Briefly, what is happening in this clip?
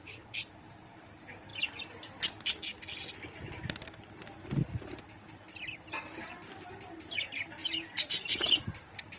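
A flock of budgerigars chirping in clusters of quick, high-pitched chirps, with short quiet gaps between the bursts.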